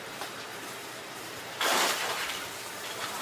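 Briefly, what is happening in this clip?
Steady hiss of kitchen background noise.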